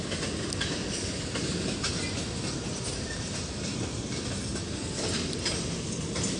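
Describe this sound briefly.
A Kansas City Southern de México freight train's open-top gondola cars rolling past in a steady, loud rumble, with scattered clicks as the wheels cross rail joints.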